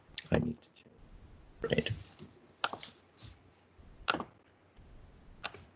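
Scattered clicking at a computer keyboard and mouse, single clicks and small clusters with short gaps between them, while the screen is switched back to the PowerPoint slides.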